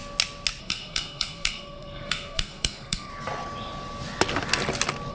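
Sharp metallic taps from a hand tool working at a motorcycle's disc brake caliper during a brake pad change: about seven quick taps at roughly four a second, a short pause, four more, then a quicker cluster of lighter clicks near the end.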